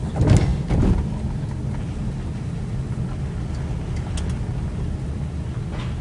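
Car cabin noise while driving slowly: a steady low engine and road hum, with two short knocks about half a second in.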